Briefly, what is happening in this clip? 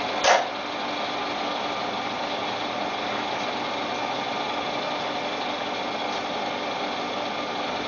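Small Jet TL-25 turret lathe running steadily with a machine hum, broken by four sharp metallic clicks as the machine is worked.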